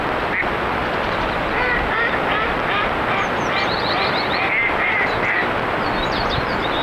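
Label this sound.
goose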